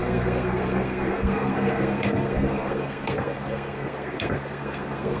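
Room fan running with a steady hum and rushing noise, picked up with the hiss of a laptop microphone. Several sharp computer mouse clicks are spread through it.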